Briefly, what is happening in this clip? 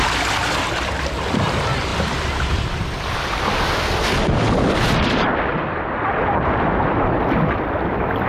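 Water slides gushing and splashing, a steady rush of water noise.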